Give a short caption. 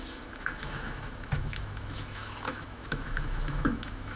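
Hands handling and pressing stiff 80-pound cardstock on a cutting mat: scattered light taps, clicks and paper rustles.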